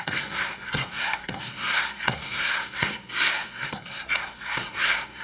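Metal spatula scraping and stirring along the bottom of a stainless steel skillet through thickening milk gravy, in short strokes about two a second, each with a light knock.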